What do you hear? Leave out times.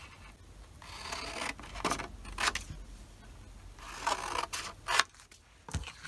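Scissors snipping through printed paper in a series of cuts, with sheets of paper slid and shuffled about on a cutting mat between the cuts.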